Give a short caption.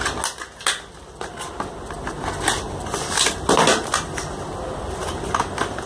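A cardboard box and plastic clamshell packaging being cut open and handled: irregular crinkles, taps and scrapes.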